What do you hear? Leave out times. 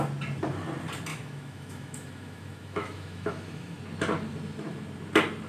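Plastic clicks and knocks as the air filters are fitted back into a Panasonic wall-mounted AC indoor unit: about a dozen short sharp snaps.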